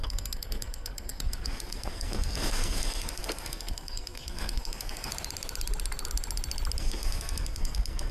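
Spinning reel clicking rapidly and evenly while a hooked fish, an ide, is played and reeled in toward the bank.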